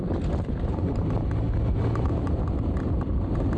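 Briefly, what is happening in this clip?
Nissan Skyline DR30 RS Turbo's FJ20ET turbocharged inline-four running steadily as the car drives, with road noise; the engine pitch shifts a little now and then.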